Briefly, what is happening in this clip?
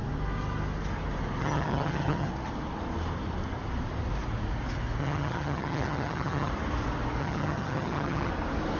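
Steady city road traffic: cars and vans driving past on a busy street, a continuous low rumble of engines and tyres.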